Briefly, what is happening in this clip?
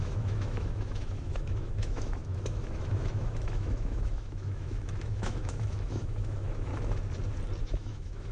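Mountain bike descending a leaf-covered dirt singletrack, heard from a helmet-mounted camera: a heavy low rumble of wind on the microphone, the tyres rolling over dirt and leaves, and frequent rattles and knocks from the bike over bumps.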